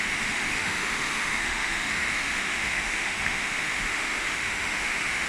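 Stream water flowing steadily, an even rushing sound.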